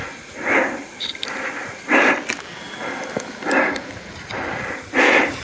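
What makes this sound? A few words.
breathing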